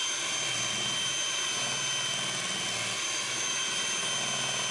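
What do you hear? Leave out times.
Electric hand mixer starting up and running at a steady whine, its beaters churning a thin, liquid mix of sugar and oil in a glass bowl as it is beaten toward a creamy consistency.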